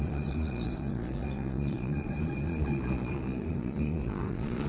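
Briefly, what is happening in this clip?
Outdoor ambience: a steady low background rumble.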